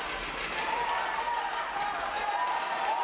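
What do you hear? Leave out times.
Live basketball game sound: a ball bouncing on a hardwood court with short sharp knocks, under near-continuous shouting voices from players and the bench.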